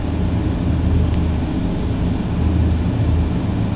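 Steady low rumble of background noise with no speech, and a faint click about a second in.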